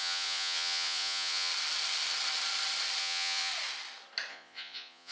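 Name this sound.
cordless drill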